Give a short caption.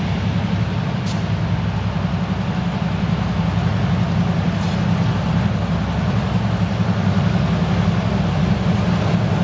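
Several diesel switcher locomotives working together, their engines running under load as they haul a coke train close past.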